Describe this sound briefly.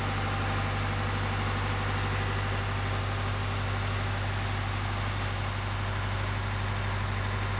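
Boart Longyear DB520 drill rig's engine running steadily with a deep, constant hum.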